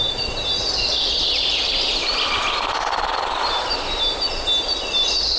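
Woodland birdsong over a faint background hiss: several birds giving high chirps, trills and short whistled notes. About halfway through, a lower, rapidly pulsing trill joins them.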